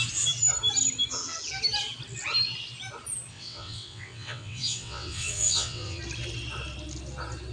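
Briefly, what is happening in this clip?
Birds chirping and calling, with many short chirps and a few sweeping whistles, over a low background hum.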